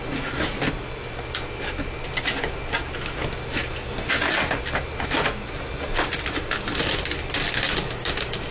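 Irregular clicks, taps and scrapes of hard 3D-printed plastic as a spatula pries and presses a printed mouth insert into a large printed shell, with clusters of louder clicks about four seconds in and again around six and a half to seven and a half seconds in.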